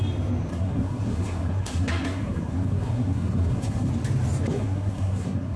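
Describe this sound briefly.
Steady low hum of bakery machinery.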